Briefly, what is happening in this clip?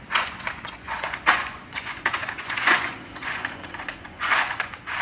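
Adjustable wrench clinking and scraping against the steel fitting and housing of a Toyota Kijang power-steering rack as it is turned in short strokes and regripped: an irregular run of sharp metallic clicks and clanks.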